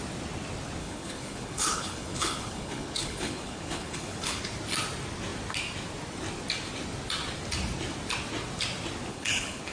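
Close-miked eating and food-handling sounds: irregular, sharp, wet clicks and smacks, about one or two a second, from hands working soft rice paper and lettuce around shrimp and pork and from the mouth, over a faint steady hiss.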